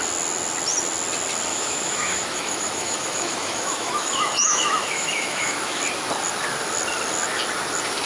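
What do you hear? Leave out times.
Insects droning steadily at a high pitch.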